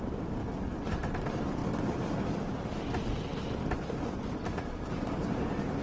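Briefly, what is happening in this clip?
Steady rain falling, with a constant low rumble beneath it and scattered small drip taps.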